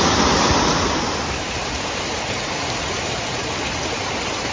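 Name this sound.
creek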